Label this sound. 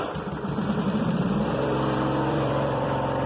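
lawn mower engine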